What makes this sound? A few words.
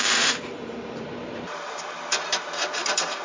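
angle grinder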